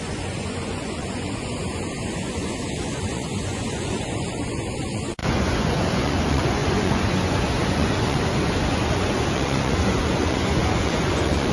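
Steady rushing of a mountain waterfall and its rapids in Johnston Creek's canyon. A sudden cut about five seconds in makes the rush louder and fuller.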